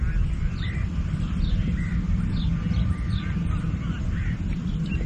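Birds chirping in a series of short, quick falling notes over a low steady background rumble.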